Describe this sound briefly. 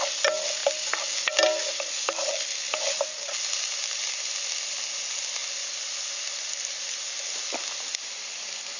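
Food frying in a hot pan with a steady sizzle.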